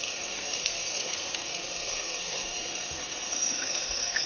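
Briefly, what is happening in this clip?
Tap water running into a bathroom sink.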